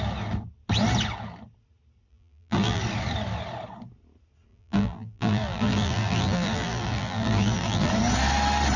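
Mabuchi 540 brushed electric motor of a Tamiya Benetton B195 RC car spinning the drivetrain and wheels off the ground, in four short throttle bursts and then running continuously from about five and a half seconds in, its whine rising and falling in pitch as the throttle is worked. The rusty old stock motor runs freely and surprisingly fast.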